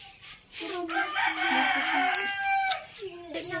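A rooster crowing once, one long call of about two seconds starting about a second in.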